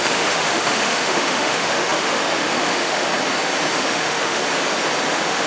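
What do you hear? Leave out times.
Heidelberg Speedmaster SM 102 F sheetfed offset printing press running in production, a loud, steady mechanical noise that holds at one level without letting up.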